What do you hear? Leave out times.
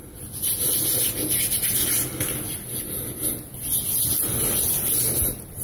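Fingertips rubbing shaving-soap lather into stubble on the face as a pre-shave, a faint wet rubbing that comes in short bouts with brief pauses between them.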